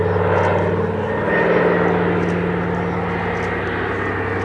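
The two Pratt & Whitney R-1830 Twin Wasp radial engines of a Consolidated PBY-5A Catalina flying boat droning in flight as it passes. Its low drone changes pitch about one and a half seconds in.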